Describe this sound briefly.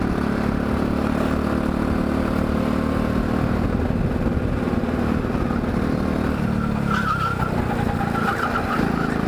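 Go-kart engine heard from onboard.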